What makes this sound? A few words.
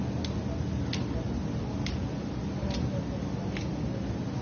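hobby knife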